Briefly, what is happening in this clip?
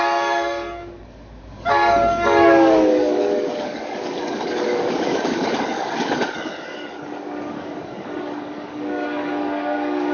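New Jersey Transit commuter train passing at speed, its locomotive air horn sounding long blasts for the grade crossing.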